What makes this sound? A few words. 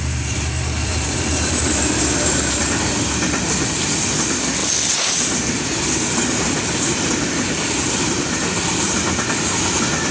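freight train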